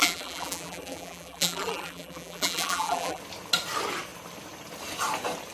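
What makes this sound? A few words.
spatula stirring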